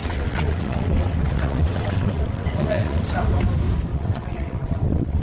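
Small wooden tour boat under way on a river: a steady low rumble of the boat with wind on the microphone.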